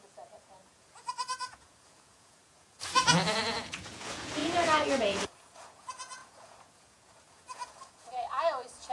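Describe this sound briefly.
Boer goats bleating, a doe with her newborn kids: several long calls that waver in pitch.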